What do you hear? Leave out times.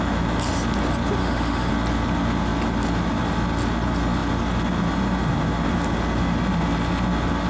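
Steady machine hum made of several held tones, with a few faint sharp clicks and crackles as flatbread is torn and chewed.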